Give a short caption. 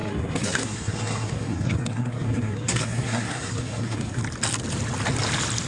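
Steady low rumble of wind buffeting the microphone over choppy sea aboard a small outrigger fishing boat, with a few light knocks.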